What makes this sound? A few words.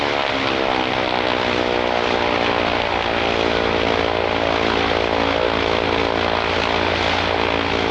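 propeller aircraft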